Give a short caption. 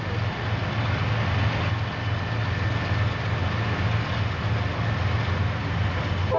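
GE diesel freight locomotive approaching and passing close by, its engine rumbling under a multi-note air horn that sounds in long blasts.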